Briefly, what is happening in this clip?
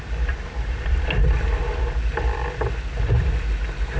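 Wind buffeting the microphone of a camera mounted on a Musto Skiff, over the rush of water along the hull as the boat sails through chop. Scattered clicks and knocks come from the rigging and fittings while the gennaker is handled.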